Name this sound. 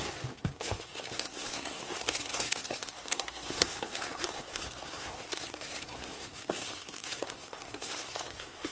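bubble wrap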